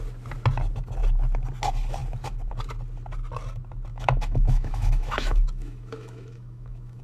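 Hands fitting a plastic collectible figure together and onto its stand: a run of small plastic clicks, taps and scrapes for about six seconds, then quieter, over a steady low hum.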